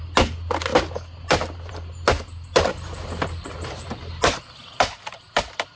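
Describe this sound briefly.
Bamboo being chopped and split with a blade.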